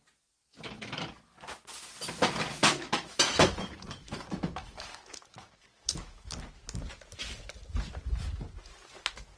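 Close knocking, rubbing and clattering of the camera and gear being handled. From about six seconds in come heavy low thuds of footsteps over a floor strewn with debris.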